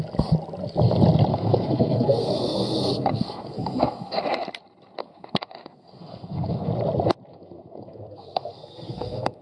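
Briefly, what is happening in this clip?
Underwater scuba breathing.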